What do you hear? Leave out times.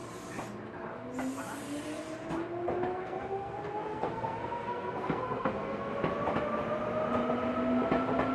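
A Seibu 3000 series electric train pulling away.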